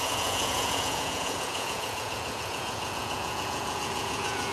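Diesel-electric locomotive engine running as it hauls a passenger train slowly into the station, with a steady whine over the engine's rumble.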